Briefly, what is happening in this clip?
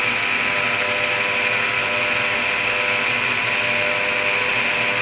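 Motorized circular knitting machine (Circular Knitic) running steadily, a continuous mechanical whir with a constant high whine that does not change.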